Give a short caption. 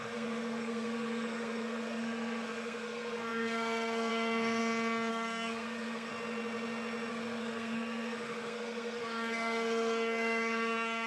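Router-table router running at speed with a steady high whine while a roundover bit rounds the edges of a wooden knife-handle blank.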